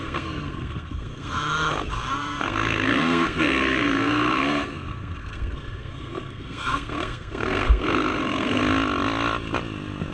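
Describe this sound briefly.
Dirt bike engine revving up and falling back again and again as the bike is ridden hard over rough ground, with a few sudden jumps in the sound where the footage is cut.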